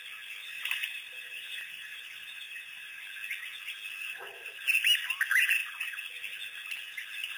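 African wild dogs giving high-pitched, bird-like twittering calls: a short call about half a second in and a louder flurry of gliding chirps about four and a half to five and a half seconds in. A steady high background drone runs underneath.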